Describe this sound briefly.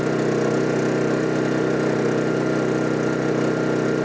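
MXR3500 petrol inverter generator running steadily with economy mode off, an even engine drone.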